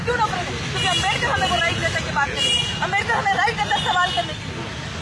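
Speech from a crowded outdoor press scrum: voices talking over one another, with a steady low rumble underneath.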